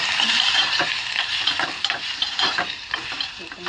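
Chopped tomatoes and tamarind sizzling as they fry in oil in a metal pot. A steel spoon stirs them, with repeated clicks and scrapes against the pot. The sizzle is strongest at the start and eases off near the end.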